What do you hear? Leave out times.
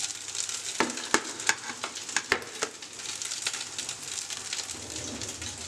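Chicken gravy sizzling steadily in a hot pot.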